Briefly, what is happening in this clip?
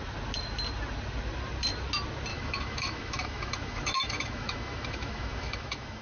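Glass test tubes clinking against each other and the rim of a glass beaker as they are set into a hot-water bath: scattered light ticks and clinks.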